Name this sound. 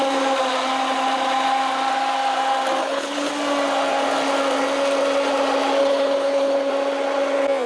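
hand blender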